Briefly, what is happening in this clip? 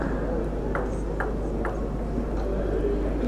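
Celluloid table tennis ball bounced lightly by hand as a player readies to serve: a handful of small ticks.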